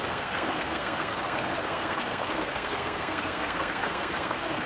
Fermignano PU, Italia - Torrente
Ho usato uno Zoom H2n con il filtro antivento nuovo di pacca.